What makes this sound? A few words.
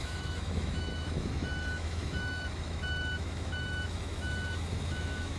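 reversing alarm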